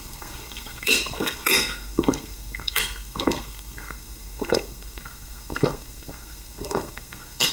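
A person gulping water from a plastic water bottle, a string of short swallowing sounds roughly one a second.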